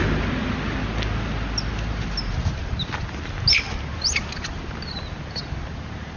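Small birds chirping: a few short, high chirps scattered through the middle, the loudest about three and a half seconds in, over a steady low background rumble.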